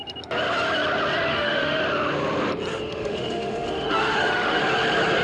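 A DeLorean car's engine revving and its tyres squealing as it accelerates hard, starting about half a second in and going in surges, louder again near the end.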